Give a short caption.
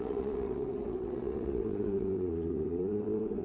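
Kawasaki Ninja H2's supercharged inline-four engine under way in traffic, its pitch rising and falling with the throttle.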